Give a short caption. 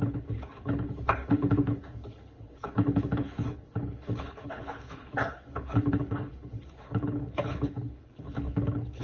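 Chef's knife chopping raw shrimp on a wooden cutting board: a run of irregular knocks of the blade against the board.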